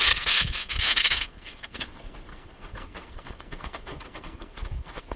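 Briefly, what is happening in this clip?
Used green casting sand being rubbed by hand through a fine wire-mesh sieve, a loud scratchy hiss as the lumps are broken up and forced through to reclaim the sand.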